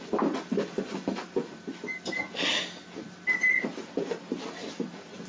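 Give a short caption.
An animal panting in short, quick, breathy strokes.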